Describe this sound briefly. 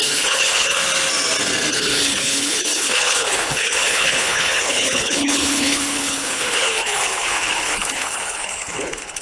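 Angle grinder with a thin cut-off disc cutting through the steel sheet of an MGB front wing, its motor pitch dipping and recovering as the disc bites into the metal.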